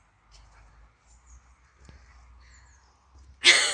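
A person's short, loud yell about three and a half seconds in, over faint birdsong.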